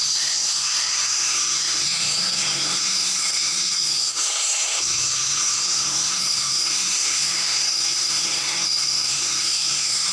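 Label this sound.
angle grinder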